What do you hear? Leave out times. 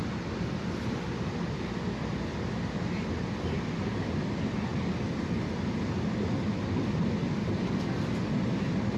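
MBTA Green Line light-rail car heard from inside.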